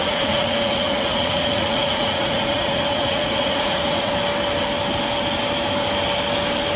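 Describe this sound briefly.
Military transport aircraft engines running: a steady rushing noise with a steady whine.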